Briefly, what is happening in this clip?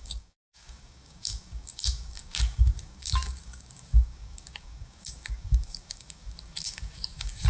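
Silicone spatula mashing and stirring cream cheese in a glass bowl: irregular sticky squelches and short taps as the cheese is worked smooth.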